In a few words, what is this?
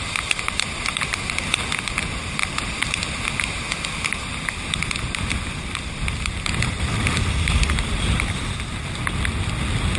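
rain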